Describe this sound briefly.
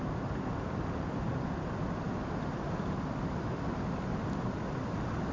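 River rapids rushing, a steady loud wash of water noise that drowns out the small sounds of the lock being picked.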